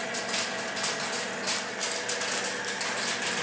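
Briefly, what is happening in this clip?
Metal lathe running with a steady gear whine while a boring bar makes a roughing cut inside a sprocket's bore, opening it up for a shrink fit.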